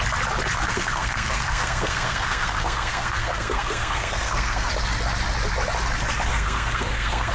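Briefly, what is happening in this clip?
A steady jet of water from a garden hose splashing into a part-filled above-ground pool as it fills.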